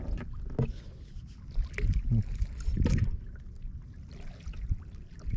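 Water slapping and sloshing against a small boat's hull, with a low rumble throughout and a few irregular knocks.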